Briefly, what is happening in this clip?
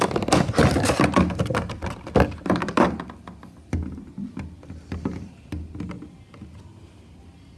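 Hands unpacking a boxed vinyl figure: plastic and cardboard packaging clicking, knocking and rustling. It starts as scattered knocks.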